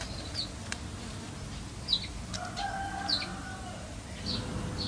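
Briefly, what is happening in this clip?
Aluminium foil crinkling as it is crumpled and folded by hand, with chickens clucking in the background.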